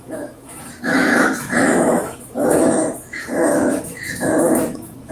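Seven-week-old puppies growling at each other in play: a string of about six short growls, each about half a second long.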